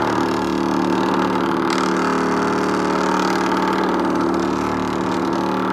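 Loudspeaker driven hard with a steady low buzzing tone, shaking a pan of cornstarch and water on its cone so the mixture rises into wriggling blobs.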